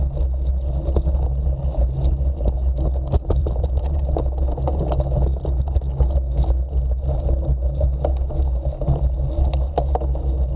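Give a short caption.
Bicycle ridden slowly along a forest dirt trail: a steady low rumble of tyres and wind on the microphone.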